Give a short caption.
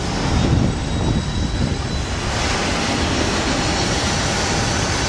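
Boeing 757-200 jet airliner touching down and rolling out: a steady jet-engine rumble with thin whines that climb slowly in pitch.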